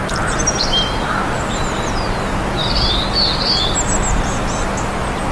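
Small birds chirping and calling, several short high chirps and a falling whistled note, over faint steady outdoor background noise.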